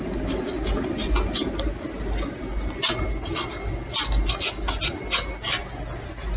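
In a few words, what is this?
sandpaper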